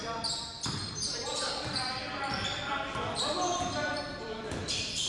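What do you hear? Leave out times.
Basketball game in a gym: a ball bouncing on the hardwood court among players' indistinct voices, echoing in the large hall.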